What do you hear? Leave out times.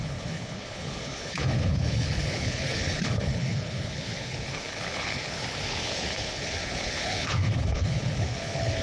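Aerial fireworks going off.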